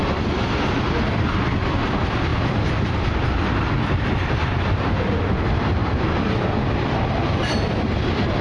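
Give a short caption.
Freight train tank cars rolling past close by: the steady rolling noise of steel wheels on the rails, unbroken throughout.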